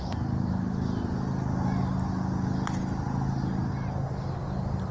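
A single sharp click of a putter striking a golf ball about three seconds in, over a steady low engine hum.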